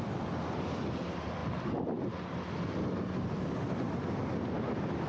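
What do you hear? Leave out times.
Wind buffeting the microphone of a camera on a moving bicycle.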